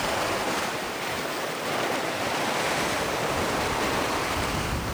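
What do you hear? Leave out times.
Sea water rushing and washing past a sailing yacht at sea, with wind on the microphone; a steady rush that swells and eases gently.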